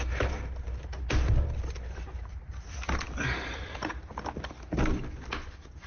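Several separate sharp clicks and light knocks, with a short rattle about three seconds in, as the Traxxas X-Maxx center driveshaft is turned by hand and worked into its aluminium brace until the splines engage.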